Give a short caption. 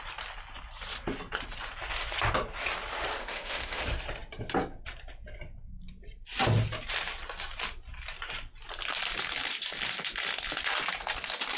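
Foil wrappers of baseball card packs crinkling and tearing as they are handled and opened by hand.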